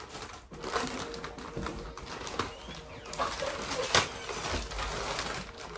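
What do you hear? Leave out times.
Clear plastic packaging around bedding crinkling and rustling as it is handled, in a string of irregular sharp crackles.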